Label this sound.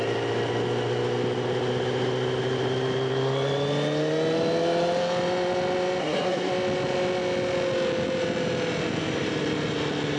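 vehicle motor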